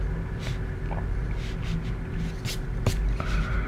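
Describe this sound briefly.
Pencil sketching on paper: short scratchy strokes in irregular runs with brief pauses between them, over a steady low background hum.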